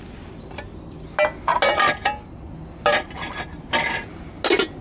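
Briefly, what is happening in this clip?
Wire hanging handle of an aluminium army mess tin clinking against the pot as it is fitted onto the brass side lugs.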